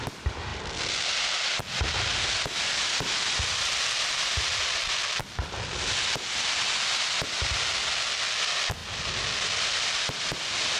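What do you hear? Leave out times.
Aerial firework shells bursting in quick succession.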